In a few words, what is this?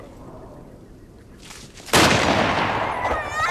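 gunshot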